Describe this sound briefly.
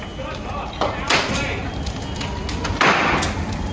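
Fully involved apartment fire burning, with about a dozen sharp, loud pops and cracks at irregular intervals over a steady rushing background.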